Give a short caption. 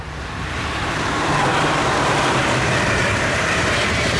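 NS ICM 'Koploper' intercity electric multiple unit passing at speed.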